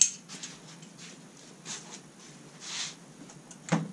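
Scattered light clicks, knocks and rustles of handling as a hand tool is hung back on a garage pegboard.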